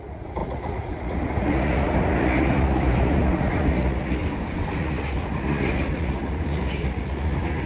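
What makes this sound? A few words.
freight train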